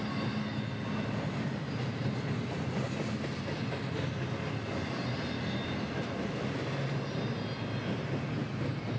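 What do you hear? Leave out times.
Double-stack intermodal freight cars rolling past: steady loud rumble and clatter of steel wheels on rail, with thin steady ringing tones above it.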